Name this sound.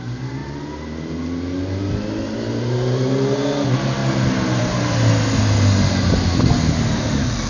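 motorcycle engine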